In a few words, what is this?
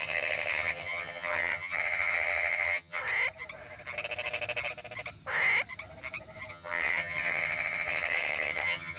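frogs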